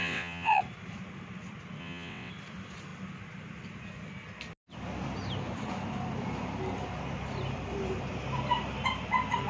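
Chicken calls: a loud, falling squawk about half a second in, then a quick run of short, repeated clucks near the end.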